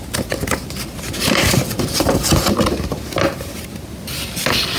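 Folded paper instruction sheet being handled and moved, faint rustling and crinkling with several sharper crackles, the loudest about one and a half seconds in and again past three seconds.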